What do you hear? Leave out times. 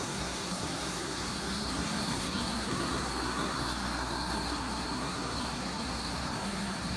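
Interfil IC45AV self-cleaning high-speed basket centrifuge running continuously.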